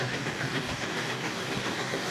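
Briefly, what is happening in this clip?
LNWR Coal Tank 0-6-2T steam locomotive No. 1054 hauling its carriages towards and past the listener, its exhaust beats in a fast, even rhythm growing steadily louder.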